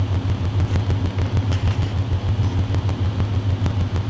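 A steady low hum, with a faint light tap about a couple of seconds in.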